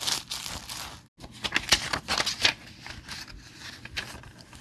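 Plastic DVD case being handled and opened: a run of clicks, rattles and rustles, busiest in the first three seconds and quieter after.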